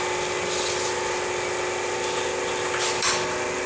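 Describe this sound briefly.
Homemade transformer coil-winding machine running, its small DC motor and gear train giving a steady hum of several tones as copper wire is wound onto a transformer bobbin.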